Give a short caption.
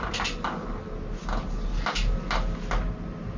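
Irregular metallic clicks and clacks from hand tools and bicycle drivetrain parts being worked on.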